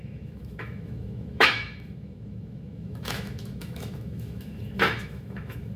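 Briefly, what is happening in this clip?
Tarot cards being handled and slapped down on a glass tabletop: a series of sharp taps at uneven intervals.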